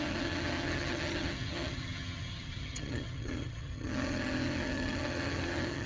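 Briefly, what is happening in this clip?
Off-road motor vehicle's engine running under load, its pitch rising and falling as the throttle is opened and eased off several times.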